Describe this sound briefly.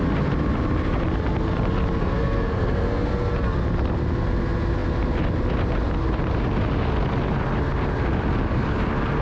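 Ski-Doo snowmobile engine running on the move.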